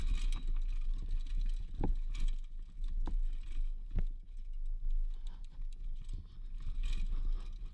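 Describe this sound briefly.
Mountain bike riding fast down a dirt trail, heard from a camera on the bike: a steady wind rumble on the microphone with the bike's frequent rattling and clicking over bumps.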